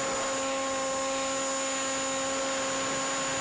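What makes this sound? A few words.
model airplane motor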